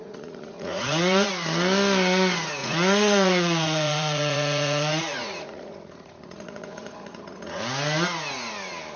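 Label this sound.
chainsaw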